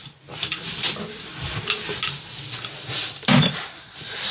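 Scattered knocks and clicks of things being handled and set down, with a sharp knock about a second in and the loudest knock about three and a half seconds in.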